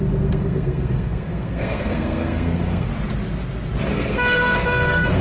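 Vehicle engine and road noise heard from inside a car cabin on a dirt road, with two short horn toots back to back about four seconds in.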